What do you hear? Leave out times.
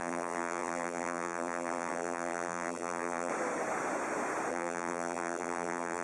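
Rushing water of a rocky cloud-forest stream and waterfall: a steady, even wash of falling and tumbling water with no break or change.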